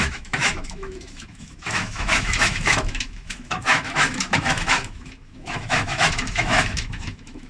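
Hand scraper scraping wooden nest-box shelving in quick rasping strokes, in runs of a second or two with short pauses between.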